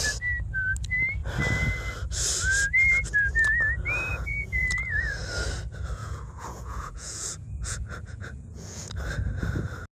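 A person whistling a slow, wavering tune for about five seconds over a low steady drone, with breathy noises between phrases. Then only the drone and scattered breathy sounds go on, cutting off abruptly near the end.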